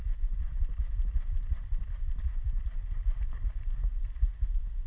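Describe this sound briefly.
Body noise of a GoPro strapped to a walking dog's back: a steady run of low thuds and rubbing as each step jolts the camera, over a low rumble.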